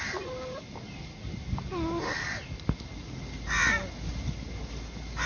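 Domestic chickens calling in short bursts, four calls about a second and a half apart, with a single sharp click in the middle.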